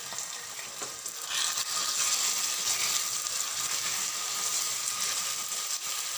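Cold water hitting hot sugar syrup in a non-stick pan, sizzling and hissing as it boils off in steam while a wooden spoon stirs it. The sizzle swells about one and a half seconds in.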